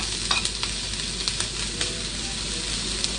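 Chopped onions and dried red chillies sizzling in hot oil in a frying pan, stirred with a metal spoon that clicks and scrapes against the pan several times. The onions are being fried for a tempering until golden.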